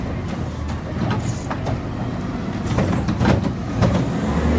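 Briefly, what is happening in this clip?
Front-loading garbage truck with a Curotto-Can automated cart arm.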